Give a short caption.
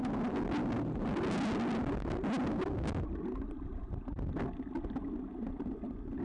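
Muffled underwater rumble heard through a camera held below the surface.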